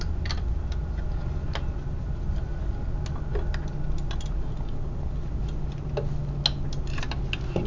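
Scattered light plastic clicks and clacks from the Maketoys Howling Meteor transforming robot figure being handled, as its torso tabs are pushed into their slots.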